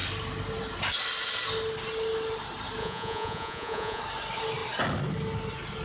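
Pulp-moulding egg tray machine running, with its chain conveyor carrying the wet trays: a steady mechanical rumble and hum. A loud hiss of air comes about a second in, and the low rumble grows louder about four and a half seconds in.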